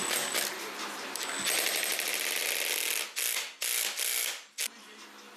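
Cordless impact driver hammering down the nut on a scooter's clutch assembly. A rapid rattling run of impacts lasts about a second and a half, then comes four short bursts.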